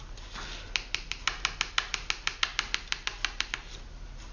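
A diamond painting drill pen tapping against small square resin drills: a quick run of about twenty light plastic clicks, roughly seven a second, starting about a second in and stopping before the end.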